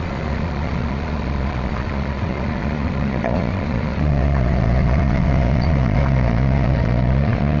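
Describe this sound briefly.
Forklift diesel engines running steadily.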